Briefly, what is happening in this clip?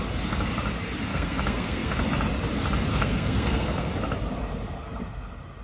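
Mugunghwa-ho passenger train, hauled by an electric locomotive, passing close by.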